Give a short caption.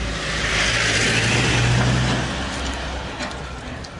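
A car driving past on the street.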